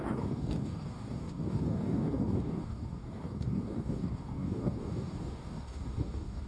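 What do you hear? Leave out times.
Wind buffeting a handlebar-mounted GoPro's microphone on a moving bicycle, with road noise and rattles.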